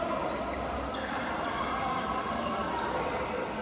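Echoing sports-hall background of players' voices and play from neighbouring badminton courts, with one sharp racket-on-shuttlecock hit about a second in.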